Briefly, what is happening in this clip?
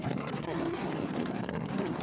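Wind rushing over the microphone aboard a Chaparral speedboat running at speed, with the boat's engine and rushing water mixed in as one steady loud noise.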